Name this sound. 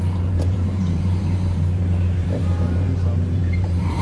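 ear-cleaning device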